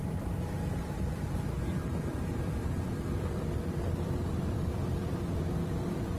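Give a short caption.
Light helicopter in flight, heard from inside the cabin: a loud, steady low drone of engine and rotor with faint steady whining tones above it.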